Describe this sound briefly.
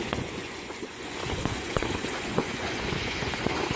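Shallow freshwater stream babbling and splashing over rocks, a steady rushing flow.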